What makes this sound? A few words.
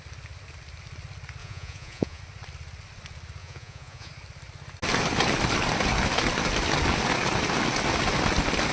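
rain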